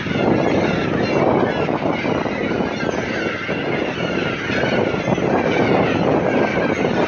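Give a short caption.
A large flock of gulls calling all at once as they dive and feed on the water beside a boat, many harsh overlapping cries over a steady noisy rumble.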